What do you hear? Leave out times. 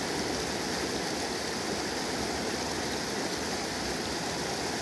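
Stream in flood: muddy floodwater pouring over a low drop and churning at its foot, a steady, loud rush of water that holds level throughout.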